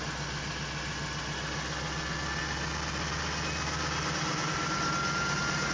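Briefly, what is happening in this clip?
Noorduyn Norseman's radial engine and propeller running at low power as the plane taxis.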